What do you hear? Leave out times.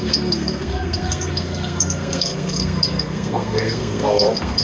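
Insects chirping in short, high-pitched pulses that repeat unevenly all through, typical of crickets.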